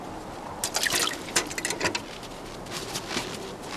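Maple sap dripping from a tree tap into a sap bucket: a run of faint, irregular drips, thickest in the first half.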